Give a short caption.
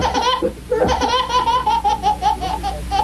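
High-pitched laughter: a short burst.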